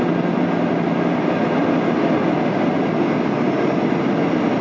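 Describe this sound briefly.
Steady cabin noise inside a Boeing 737-800 on its descent: the hum of its CFM56-7B engines and the rush of air past the fuselage.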